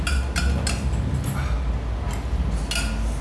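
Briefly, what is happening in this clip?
Metal spoon clinking and scraping against a small metal curry bowl.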